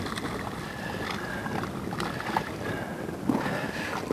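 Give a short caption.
Wind buffeting the microphone over water lapping and splashing beside a small fishing boat as a hooked bonefish thrashes at the surface.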